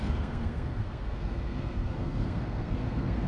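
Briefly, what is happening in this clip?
Passing passenger train hauled by a Bombardier TRAXX MS2 electric locomotive: a rumble that grows louder as the train approaches.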